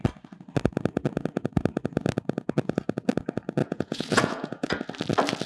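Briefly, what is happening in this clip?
Hand-tightening the roll-die bolt on a steel tube roller frame with a hex key and pliers.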